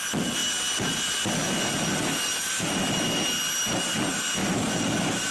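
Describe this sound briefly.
Jet dragster's turbine engine running with a steady high whine, while its afterburner is lit again and again.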